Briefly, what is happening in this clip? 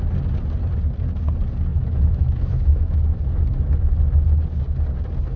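Steady low rumble of road and engine noise heard inside the cabin of a moving car.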